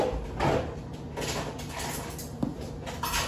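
Soft clatter of kitchenware being moved about in an under-counter kitchen cabinet, with one sharp click about two and a half seconds in.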